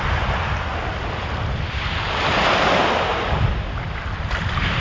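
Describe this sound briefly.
Small waves breaking and washing up on a sandy beach.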